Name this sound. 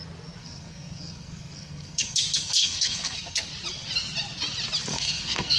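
rustling leaves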